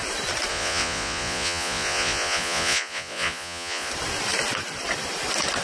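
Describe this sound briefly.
Whitetail buck rubbing its velvet-stripping antlers against a tree trunk: irregular scraping and knocking of antler on bark over a steady hiss.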